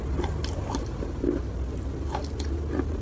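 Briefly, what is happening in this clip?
Close-up biting and chewing of wet chalk paste.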